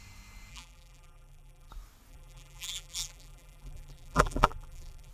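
Two short, high rat squeaks about two and a half seconds in, then two sharp knocks about a second later, which are the loudest sounds.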